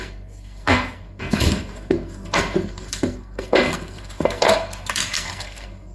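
Kitchen dishes and utensils clattering: a quick run of sharp knocks and clinks, some of them ringing briefly.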